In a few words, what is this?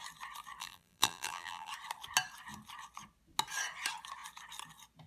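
spoon stirring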